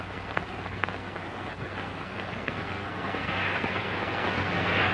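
Steady hiss and faint crackle of an old film soundtrack under a low hum, slowly growing louder.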